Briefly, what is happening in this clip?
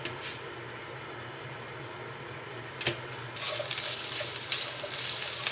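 Pork belly and cabbage sizzling as they fry in a wok.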